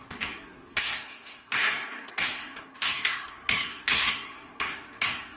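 Hammer blows on a stainless steel washing machine drum, knocking out its crimped-on plastic bottom: a steady series of strikes, a little under two a second, each ringing briefly before it fades.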